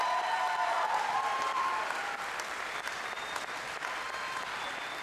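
Audience applauding, with a few voices calling out over the clapping in the first couple of seconds; the applause eases off slightly after about two seconds.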